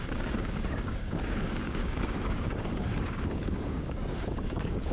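Wind rushing over the action camera's microphone, with the steady rumble and rattle of a mountain bike's tyres and frame descending a rough trail at speed.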